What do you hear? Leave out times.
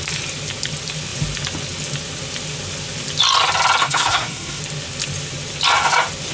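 Okonomiyaki frying in a hot iron pan, a steady sizzle. Four short, louder spurts come as sauce is squeezed from a plastic squeeze bottle onto the hot surface.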